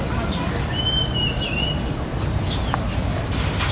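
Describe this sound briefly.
Birds chirping: repeated short high chirps.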